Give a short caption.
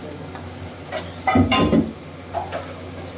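A metal spatula stirring and scraping rice around an aluminium kadai, with a faint sizzle as the rice fries in oil and spice paste. The strokes come irregularly.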